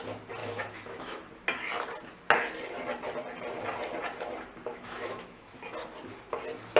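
Steel spoon stirring and scraping thick tomato and onion gravy paste around a metal pan, with sharp clinks of spoon on pan, the loudest about two seconds in and again near the end.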